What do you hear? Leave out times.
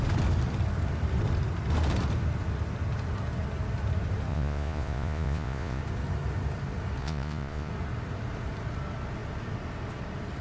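Steady low rumble of a car driving along a road, engine and tyre noise heard from the moving car.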